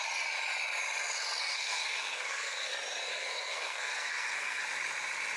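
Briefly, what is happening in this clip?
Bachmann OO gauge Class 37 model locomotive's DCC sound decoder playing diesel engine sound through its small onboard speaker, mixed with the clatter of the loco and its hopper wagons on the track.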